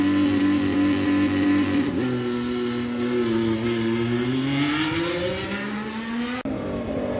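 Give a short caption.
Ferrari SF-21 Formula One car's turbocharged V6 running on track.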